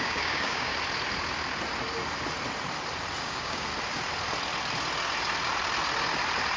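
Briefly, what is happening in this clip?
Class 165 diesel multiple unit pulling away under power, its underfloor diesel engines working with wheel and rail noise.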